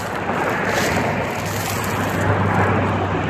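Outdoor rushing noise of wind on the microphone over a low steady hum, growing slightly louder over the seconds.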